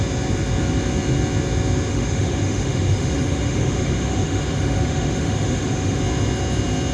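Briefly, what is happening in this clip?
Steady electric hum with several held tones over a low rumble, from a Tobu 8000-series electric train standing at the platform with its equipment running.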